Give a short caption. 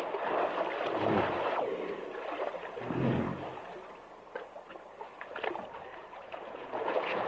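Hippos in a river: water sloshing and gurgling, with a few short, low grunts.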